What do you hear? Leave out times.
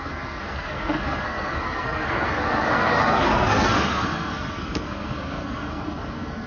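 Small pickup truck passing in the oncoming lane.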